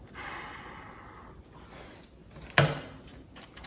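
A long breathy sigh, then a single sharp knock about three seconds in and a couple of faint clicks, from hands and tools handling the opened cassette deck.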